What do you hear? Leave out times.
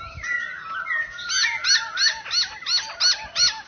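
Caged laughingthrushes (khướu) singing: loud, varied phrases of rapid repeated whistled notes and trills.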